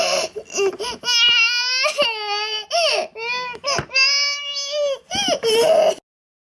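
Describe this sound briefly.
A baby's crying.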